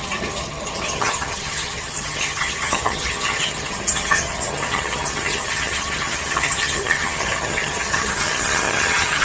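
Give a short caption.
Meat and onion frying in a pan: a steady sizzle with scattered crackles.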